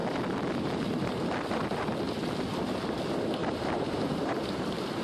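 Diesel engines of heavy road-building machinery, a roller and a motor grader, running steadily in a dense rushing rumble, with wind buffeting the microphone.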